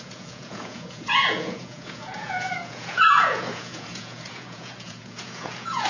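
A small dog giving three short high cries that fall in pitch, the loudest about halfway through, with toenails clicking faintly on a hardwood floor.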